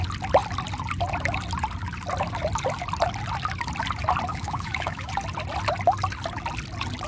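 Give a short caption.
Shallow stream flowing over rounded stones, a steady trickle with many small gurgles.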